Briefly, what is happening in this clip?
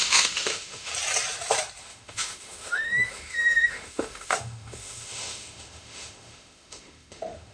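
Bubble-wrap packaging rustling and crinkling in bursts as it is torn off a cardboard box, with a few sharp clicks of handling.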